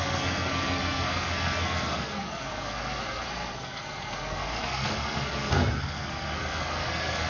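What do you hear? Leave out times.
Caterpillar wheel loader's diesel engine running under load while it pushes and scoops earth with its grapple bucket. The engine note rises and falls.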